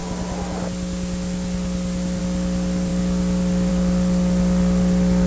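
Steady electrical mains hum on the recording: several constant tones that grow slowly louder.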